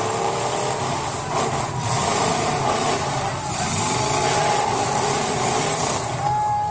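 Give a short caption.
Several demolition derby cars' engines running and revving in the arena, with crowd voices mixed in.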